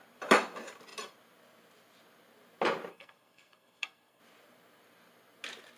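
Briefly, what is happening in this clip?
Kitchenware clinking and clattering.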